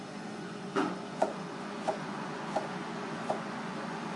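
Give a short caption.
Kitchen knife chopping florets on a plastic cutting board.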